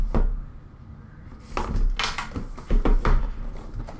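Cardboard trading-card box being handled: a few dull knocks and short scrapes as the box is tipped and its inner case slid out, in two or three clusters.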